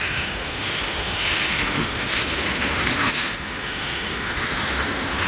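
Fire hose nozzle discharging a steady water jet close by, a continuous rushing hiss, with the water striking smouldering roofing.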